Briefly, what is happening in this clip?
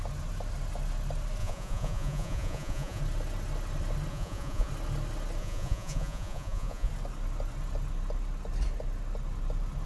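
2013 Lexus GS F-Sport's engine idling steadily: a low, even hum.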